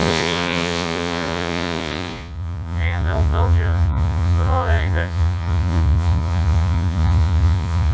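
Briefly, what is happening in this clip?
Vintage gasser drag cars at the starting line: engines running and revving.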